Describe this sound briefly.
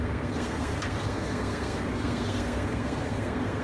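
Laser cutting machine running as it cuts printed fabric: a steady mechanical drone with a constant low hum.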